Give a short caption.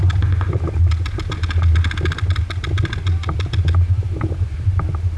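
Low wind rumble on the action camera's microphone, with several bursts of rapid paintball marker fire, strings of quick shots.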